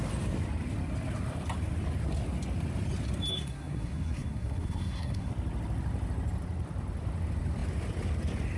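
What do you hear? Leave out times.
City street traffic.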